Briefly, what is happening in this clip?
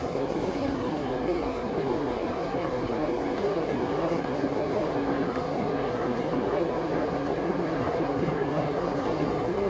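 Metro train car underway, heard from inside the carriage: a steady, loud running noise of wheels and motors on the track, with no break.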